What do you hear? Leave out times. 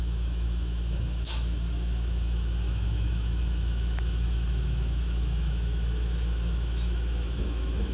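E257 series 2000 electric train with Mitsubishi IGBT VVVF inverter.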